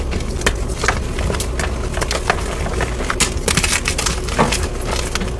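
Blocks of gym chalk being crushed and crumbled, giving a dense, irregular run of crisp crunches and crackles over a steady low rumble.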